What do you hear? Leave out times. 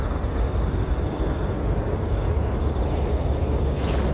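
A swimmer duck-diving headfirst under the water.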